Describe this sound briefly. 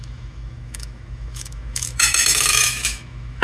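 Small screwdriver backing screws out of a robot arm's servo motor: many faint, irregular ticks and clicks.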